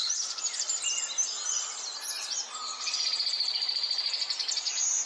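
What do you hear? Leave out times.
Small birds chirping and singing in short, high, quickly repeated phrases, one after another, over a faint steady outdoor hiss.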